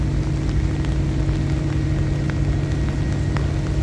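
Hoisting motors lifting a large steel roof truss, giving a steady low hum with a constant tone. When they pull under load they have a different sound.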